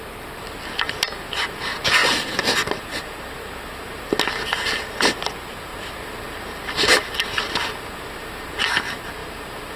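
Scattered sharp clicks and short scuffs from a large dog's claws and paws on wooden dock boards as it moves along the edge.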